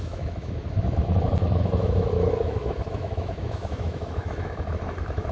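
Mercury 50 hp outboard with a water-jet drive running at low speed and gaining revs about one and a half seconds in, and again near the end, as the inflatable boat carrying about 400 kg, bow fully loaded, gets under way.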